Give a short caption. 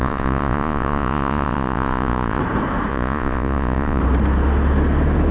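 Passing car traffic at an intersection.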